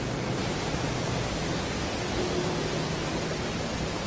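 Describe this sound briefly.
Heavy rain pouring steadily onto a flooded street, with passing cars and trucks adding a low rumble and tyre swish through standing water.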